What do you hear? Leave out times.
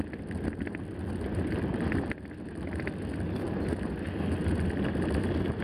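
Mountain bike rolling along a gravel road.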